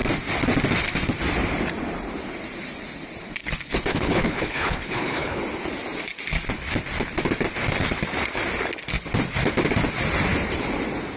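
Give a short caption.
Aerial firework shells bursting in a fast sequence.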